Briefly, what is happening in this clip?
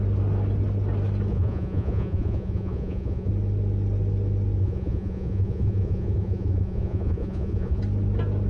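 Miele W1 front-loading washing machine running a cottons wash with a full load.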